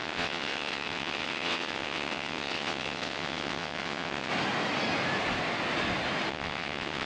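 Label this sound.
sea waves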